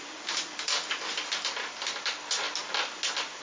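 About a dozen irregular sharp plastic clicks and taps as fingers work the latch button and its lock slider on the lid of a closed Samsung GT8000-series laptop. The lid stays shut.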